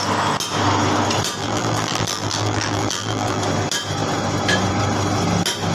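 Metal lathe running with a steady hum, over repeated sharp, irregular metallic knocks and clinks.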